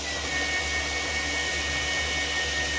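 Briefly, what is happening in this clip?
Dog Trotter dog treadmill running.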